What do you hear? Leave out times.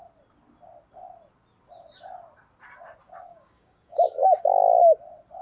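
Spotted dove cooing.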